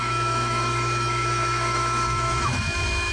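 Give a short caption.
Horizontal band saw cutting carbon-steel box tubing.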